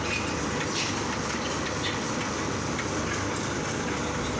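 Concrete batching plant and transit mixer truck running during loading: a steady, loud machinery noise with a low rumble and scattered rattling clicks.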